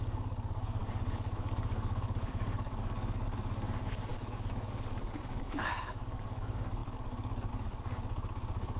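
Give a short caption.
Motorcycle engine running steadily at low speed on a rough dirt road.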